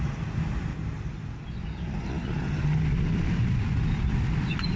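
Steady outdoor city ambience of distant traffic: a low rumble with a hiss over it, a little louder about halfway through.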